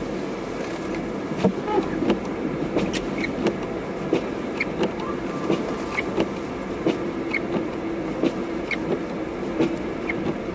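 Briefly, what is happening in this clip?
Car driving on a snow-covered road: steady road and engine noise.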